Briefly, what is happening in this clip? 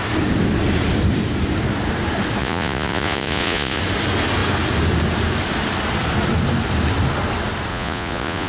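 Torrential rain pouring down in a steady heavy hiss, with two long rolls of thunder.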